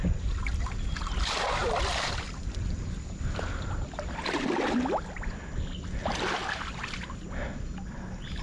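Feet wading through shallow, muddy river water, sloshing every second or so, over a low steady rumble of moving water and wind.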